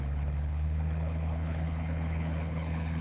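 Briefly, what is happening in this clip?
A canal narrowboat's diesel engine dipping in revs.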